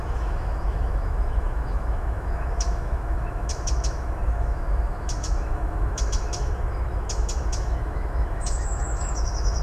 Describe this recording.
Berlin Buch, morning ambience at nature reserve Moorlinse, S-Bahn trains passing by, (Sony PCM D50, DPA4060)